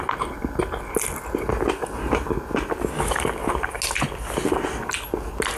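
Close-miked chewing of meat and vegetable salad, soft and irregular, with a few sharp clicks of a metal fork and knife.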